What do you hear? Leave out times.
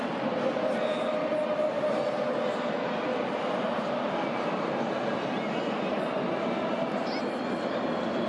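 Football stadium crowd chanting and singing, a continuous loud mass of many voices.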